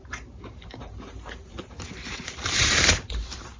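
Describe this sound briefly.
A person chewing food close to the microphone, with many small mouth clicks and crunches.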